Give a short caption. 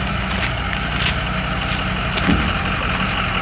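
Ford F-450 Super Duty bucket truck's engine idling steadily while its Terex aerial boom is lowered and stowed.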